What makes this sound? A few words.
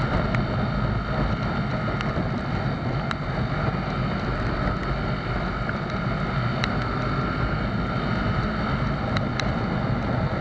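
motorcycle engine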